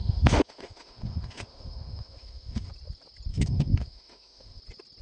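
Insects keep up a steady high-pitched chirring. A low rumble on the microphone stops with a sharp click under half a second in; faint clicks and a brief low rumble follow about 3.5 s in.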